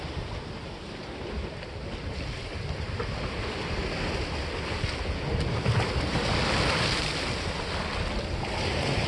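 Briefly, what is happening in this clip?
Sea waves washing against a granite breakwater, swelling and falling away several times, with wind buffeting the microphone in a steady low rumble.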